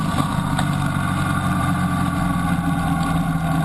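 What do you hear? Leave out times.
Motorcycle engine running under way, heard from on the bike.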